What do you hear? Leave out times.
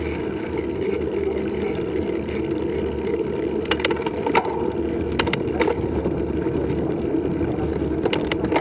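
Mountain bike riding noise: a steady rush of tyre rolling and wind on the microphone as the bike goes from a paved lane onto a gravel track.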